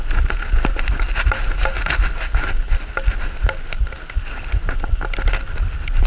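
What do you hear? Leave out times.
Mountain bike rattling down a rough, wet gravel trail: tyres on gravel and many sharp knocks from the bike jolting over stones, with a deep wind rumble on the microphone and a steady high whine.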